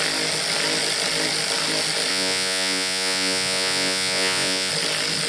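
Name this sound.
electric ratchet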